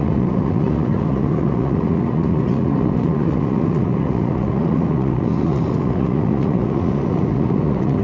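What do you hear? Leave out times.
Steady cabin noise of a Boeing 737-800 on descent, heard from a window seat beside the wing: the CFM56-7B turbofan engine's drone and the rush of air, with a steady low hum.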